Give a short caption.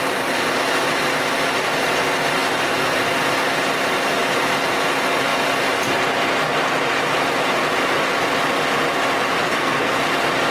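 Colchester Master 2500 metal lathe running steadily, its tool cutting a round workpiece held in the chuck: a continuous hiss of the cut over the steady hum of the machine.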